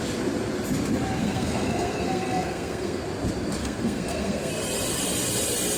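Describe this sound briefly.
Hong Kong double-decker electric tram running along its street tracks, heard from the upper deck: a steady rumble of the wheels on the rails.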